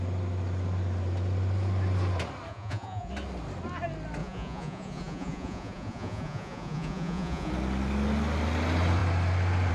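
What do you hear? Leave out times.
Coach bus engine labouring up a steep dirt incline.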